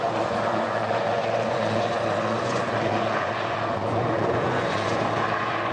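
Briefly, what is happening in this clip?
HH-3F Pelican helicopter flying past low, its main and tail rotors and twin turboshaft engines making a steady, loud beat.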